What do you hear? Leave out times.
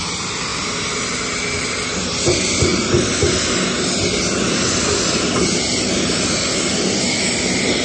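Pressure washer gun spraying a steady, hissing jet of water against a trailer's panels, rinsing off a foamed-on wax replacement.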